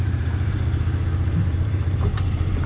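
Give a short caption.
Boat engine running steadily at low speed, a low, even drone with a fast regular pulse.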